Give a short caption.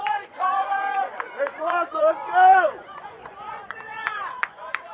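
Indistinct voices of players and spectators calling out and chattering across a soccer field.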